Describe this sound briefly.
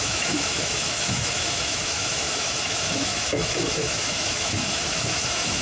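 Scattered knocks and clunks of a wooden kitchen cabinet and the jars in it being handled.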